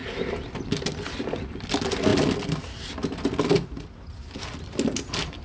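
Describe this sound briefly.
Cubed raw eggplant tumbling onto a parchment-lined baking tray and being spread by hand.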